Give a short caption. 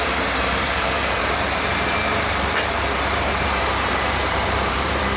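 Mercedes-Benz Actros four-axle tipper truck's diesel engine running as the truck drives up, passes and pulls away, with a steady low engine hum.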